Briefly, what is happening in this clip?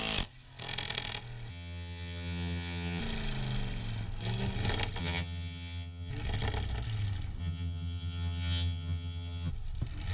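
Audi RS6's twin-turbo V8 through a valved aftermarket catback exhaust with catless downpipes. It is revved from idle in a few sharp blips that climb fast and fall back slowly.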